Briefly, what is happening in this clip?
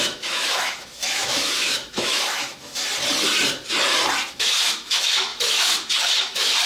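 Hand abrading of wood.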